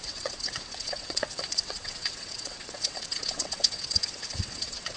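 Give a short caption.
Underwater ambience on a rocky reef, recorded with the camera under water: a dense, steady crackle of small clicks, with a few soft low thuds.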